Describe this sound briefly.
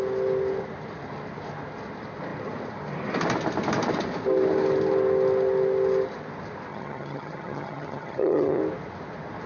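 Amtrak Capitol Corridor train running with a steady rumble, heard from inside the car, while its multi-note horn sounds the grade-crossing signal: two long blasts, a short one and a long one, warning of a road crossing ahead.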